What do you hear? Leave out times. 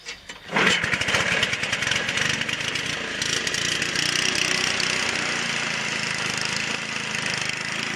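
Westwood ride-on mower's engine.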